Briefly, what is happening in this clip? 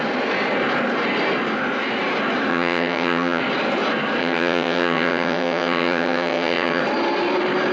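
O gauge model steam locomotive running on three-rail track: a steady, unbroken rolling noise of wheels and motor.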